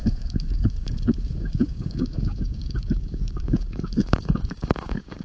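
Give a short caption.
Underwater ambience picked up by a camera beneath the sea: a low rumble of water with many scattered, irregular clicks and crackles.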